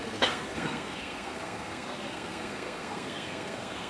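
Room tone in a pause of speech: a steady hiss with a single short click about half a second in.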